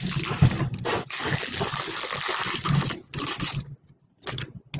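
Foil trading-card pack wrapper crinkling loudly as it is torn open and pulled apart, for about four seconds, followed by a few short rustles of the cards being handled.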